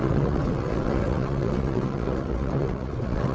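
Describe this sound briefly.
Heavy rain pelting a car's roof and windshield, a steady dense noise heard from inside the cabin.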